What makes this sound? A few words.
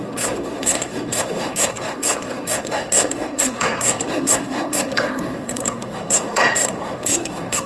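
ratchet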